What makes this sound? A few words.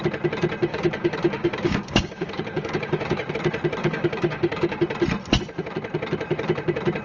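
hit-and-miss engine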